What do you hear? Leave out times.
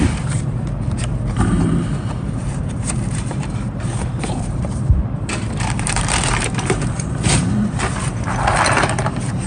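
Cardboard model kit box being handled and opened by hand.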